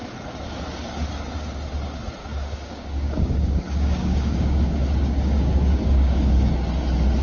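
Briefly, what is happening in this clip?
Riva flybridge motor yacht running under way: engine drone mixed with the rush of water and spray off the hull.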